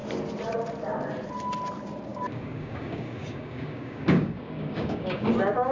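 Indoor room noise with faint background voices, a single steady beep lasting just under a second about one and a half seconds in, and one sharp knock near the end.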